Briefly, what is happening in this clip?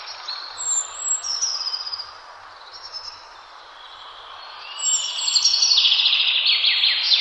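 Songbirds singing.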